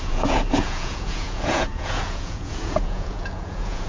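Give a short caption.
Knife cutting sturgeon into chunks on a wooden cutting board.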